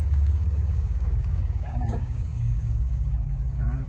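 Massey Ferguson 3065 tractor's diesel engine idling with a steady low rumble.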